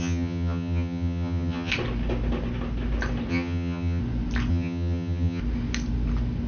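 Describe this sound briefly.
Close-miked eating: creamy fettuccine alfredo noodles being slurped off a fork and chewed, with wet squishing and many short, irregular smacks and clicks.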